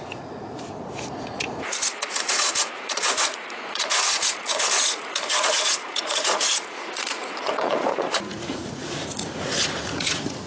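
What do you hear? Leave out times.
Lug nuts being loosened and taken off a car wheel with a cordless impact wrench.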